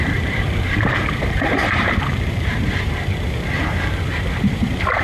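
Gentle water lapping against a small boat's hull, with a few faint knocks. Near the end, a hooked fish thrashes and splashes briefly at the surface.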